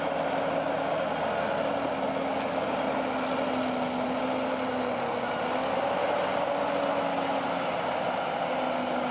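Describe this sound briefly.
Fendt 936 Vario tractor's six-cylinder diesel engine running under load while pulling an eight-furrow reversible plough through the soil.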